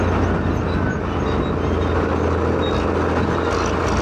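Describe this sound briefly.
Engine of a vintage wheeled tractor hauling a loaded dump wagon, running steadily under load with a constant low note, with other heavy earthmoving machines running at the same time.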